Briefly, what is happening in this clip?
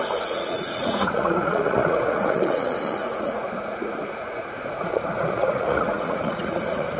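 Scuba regulator breathing heard underwater.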